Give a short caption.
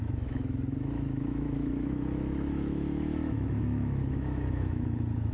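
Motorcycle engine running at low speed on a rough dirt road.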